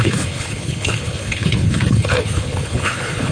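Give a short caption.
Scattered light clicks and taps of oyster shells and a knife being handled.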